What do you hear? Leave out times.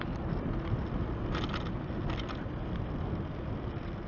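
Bicycle being ridden along a paved path, heard from the handlebars: a steady rumble of tyres and wind.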